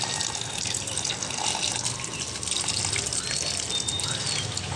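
Water being poured from a small metal pot onto a potted tulsi plant, splashing and dribbling steadily into the leaves and soil.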